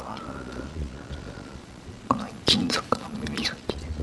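A man whispering close to the microphone, with a few short sharp clicks in the second half.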